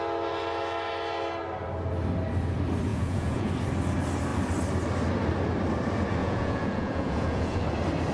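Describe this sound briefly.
Norfolk Southern diesel freight locomotive approaching with a low rumble.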